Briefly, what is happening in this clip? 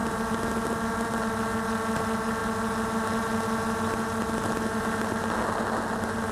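Ghostdrone 2.0 quadcopter's motors and propellers buzzing steadily in flight, a loud hum with a stack of overtones.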